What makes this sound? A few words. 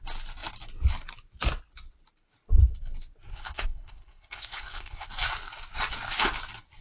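card pack wrapper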